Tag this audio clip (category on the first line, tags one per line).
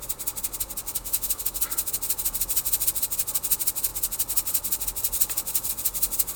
Sound effects > Animals
foley
simulation